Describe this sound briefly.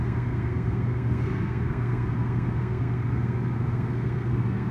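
A steady low hum over distant road traffic noise, unchanging in level.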